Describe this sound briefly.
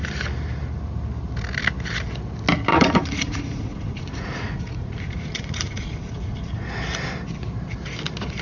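Scissors cutting small slits into folded heavy cartridge paper: a few sharp snips.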